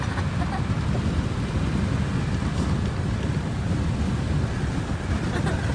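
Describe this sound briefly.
Wind buffeting through an open window of a moving car, with road noise, making a steady, loud low rumble.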